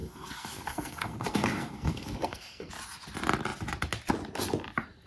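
Soft, irregular knocks and rustling: handling noise close to the microphone.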